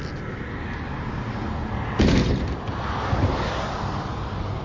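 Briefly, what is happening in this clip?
Highway traffic passing close by, its tyre and engine noise swelling and fading as each vehicle goes past.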